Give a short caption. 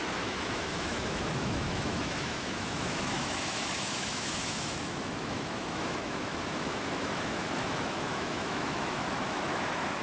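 Rough sea breaking against a rock breakwater and pier, with wind blowing on the microphone: a loud, steady rush that swells now and then.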